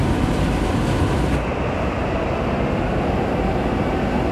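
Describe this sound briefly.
Riverboat's diesel engine running under way with a steady low drone, mixed with wind and water noise.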